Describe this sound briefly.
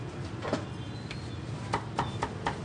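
Cleaver chopping roast pork with crackling skin on a thick round wooden chopping block.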